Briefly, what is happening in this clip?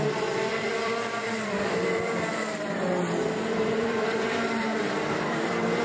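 Racing kart engines, more than one at once, running at high revs on the circuit, their pitch rising and falling as the karts accelerate and lift off through the corners.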